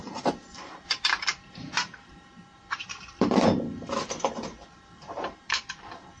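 Metal parts of a gravity-fed spray gun being handled and fitted back together during cleaning: irregular clicks, taps and scrapes, with a fuller knock about three seconds in.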